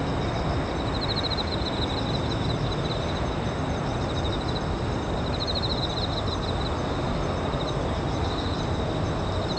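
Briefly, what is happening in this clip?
Japanese bell crickets (suzumushi) calling.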